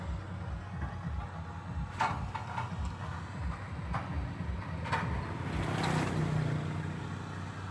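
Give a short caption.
Diesel dump truck engine idling close by, a steady low rumble.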